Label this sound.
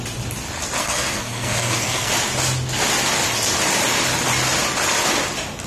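plastic bag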